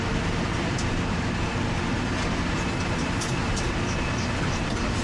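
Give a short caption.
Tractor engine running steadily, heard from inside the cab, while the tractor works a stalk shredder across a sunflower stubble field, with scattered light clicks and knocks.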